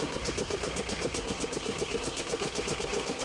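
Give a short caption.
Eicher single-cylinder air-cooled diesel engine running a flat belt drive.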